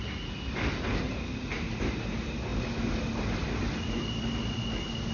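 New York City subway train approaching through the tunnel, a steady low rumble with a thin high whine from the wheels and a few clicks of wheels over rail joints.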